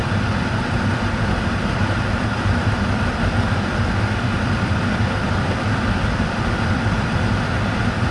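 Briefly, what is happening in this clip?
A steady mechanical hum.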